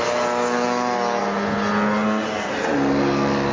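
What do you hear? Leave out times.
Several racing scooter engines revving hard and changing gear as they pass, their pitches rising and falling and overlapping.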